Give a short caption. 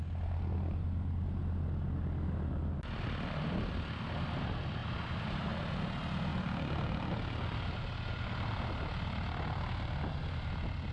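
North American Harvard trainers' Pratt & Whitney R-1340 Wasp nine-cylinder radial engines running, a steady deep drone with propeller noise.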